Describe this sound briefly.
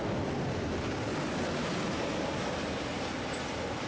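CSX double-stack intermodal freight train's container well cars rolling by on the rails: a steady rumble of steel wheels on track with clickety-clack.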